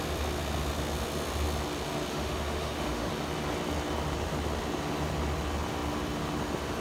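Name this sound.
rooftop HVAC unit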